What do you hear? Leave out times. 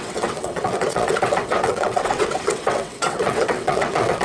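Scrambled eggs sizzling in a steel pot on a camp stove while being stirred and scraped with a wooden spoon.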